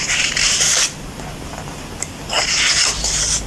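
Pages of a paperback colouring book being flipped by hand: two faint bursts of paper rustling, one at the start lasting about a second and another about two seconds in.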